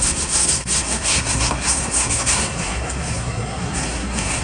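Brushes scrubbing the grimy metal EGR valve and housing from a Cummins diesel, wet with degreaser, in quick back-and-forth strokes that grow softer over the last couple of seconds.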